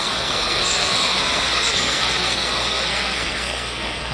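Cut-up lobster pieces sizzling in a hot sauté pan as cognac is poured in. It is a steady hiss that swells over the first second and then slowly dies away.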